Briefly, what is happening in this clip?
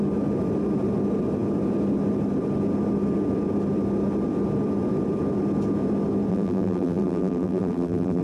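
Steady in-cabin drone of a Bombardier CRJ900 airliner in flight on descent. The rear-mounted GE CF34 turbofans and the airflow make a constant rushing noise, with a steady low hum and a thin, higher whine held throughout.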